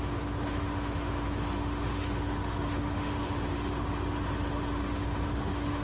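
Steady mechanical hum with a constant low tone and an even hiss behind it.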